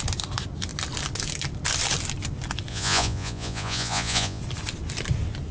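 Wrapper of a 2015 Topps Gypsy Queen baseball card pack being torn open and crinkled by hand: quiet, irregular crackling, loudest about one and a half seconds in.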